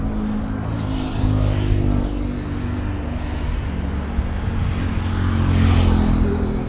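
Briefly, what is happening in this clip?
Road traffic going by, with engines running and several vehicles passing in turn. Uneven rumble of wind on the microphone underneath.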